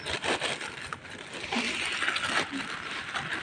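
A black plastic bag of dry cat food rustling and crinkling in irregular bursts as a hand rummages in it.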